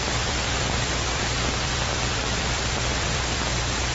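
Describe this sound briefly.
Steady hiss with a low hum and a few faint clicks: the background noise of an old film soundtrack.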